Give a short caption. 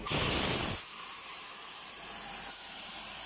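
6000 W IPG fiber laser cutting machine cutting 5 mm aluminum sheet.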